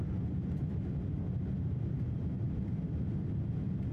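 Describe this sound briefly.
Cabin noise inside a Boeing 787-8 climbing out after takeoff: a loud, steady low rumble from its Rolls-Royce Trent 1000 engines and the airflow, heard from a window seat over the wing.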